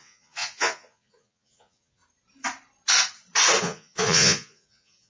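Six short scraping and clattering sounds, about a second apart, from a metal spatula working a frying pan of fried eggs; the last three, nearer the middle, are the loudest.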